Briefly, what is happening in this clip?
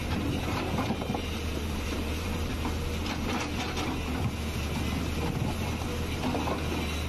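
Tata Hitachi tracked excavator's diesel engine running steadily as it works, with a few knocks of rock on the steel bucket as it digs into a stone pile.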